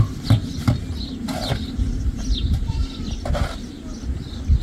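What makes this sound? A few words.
knocking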